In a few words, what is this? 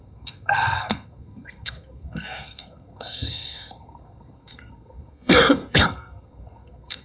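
cough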